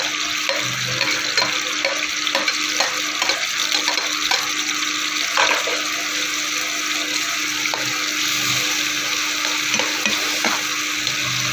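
Chopped tomatoes sizzling in hot oil in a frying pan, with the frequent scrapes and taps of a metal spatula stirring them against the pan.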